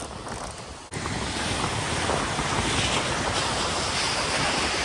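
Wind buffeting the microphone over the wash of ocean surf, a steady rushing and rumbling noise that drops briefly about a second in and then comes back louder.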